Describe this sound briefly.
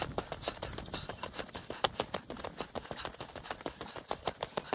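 A hiker's footsteps at a brisk, even pace on a mountain access road, with a steady high-pitched whine behind them.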